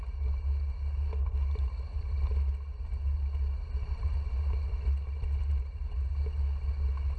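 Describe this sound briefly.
Wind buffeting the microphone of a helmet- or bike-mounted action camera as a mountain bike rolls down a stone-paved path. It makes a steady low rumble, with small rattles and clicks from the bike running over the paving stones.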